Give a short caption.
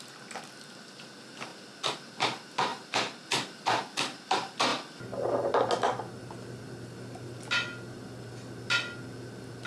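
A metal slotted spoon tapping and clinking against a stainless steel pot, a plastic canning funnel and glass jars as shredded zucchini is spooned into the jars.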